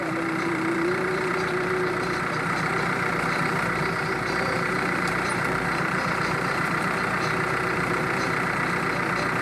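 New Holland farm tractor's diesel engine running at a steady, even pace as the tractor drives along.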